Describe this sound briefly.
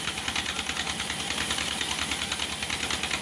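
Band sawmill running steadily as its blade cuts along a large log, a continuous hissing cut over the drive's fast, even pulsing.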